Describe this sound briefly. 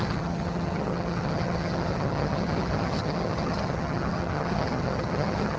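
Motorcycle engine running at a steady cruising speed under heavy wind rush on the microphone.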